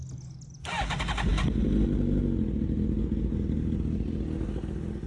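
Suzuki GSX-R1000 inline-four turned over on the electric starter, catching about a second in and settling into a steady idle.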